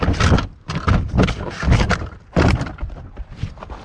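A run of hard knocks and thuds on a wrecked car's body, about five blows close together, then lighter knocking.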